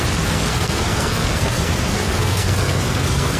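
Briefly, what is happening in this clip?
Steady rain falling on open water: a dense, even patter of drops, with a constant low rumble underneath.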